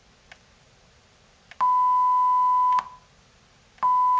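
Steady test tone from a signal generator, played through the amplifier's speaker. It sounds for about a second, cuts off, then comes back for a shorter moment near the end, each time at the same loudness, with soft clicks where it starts and stops. Two faint clicks come just before. The same loudness at different volume settings is the sign of the amplifier's fault, volume stuck at full, which is not yet fixed.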